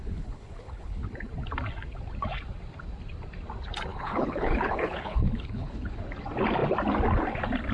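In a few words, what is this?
canoe paddle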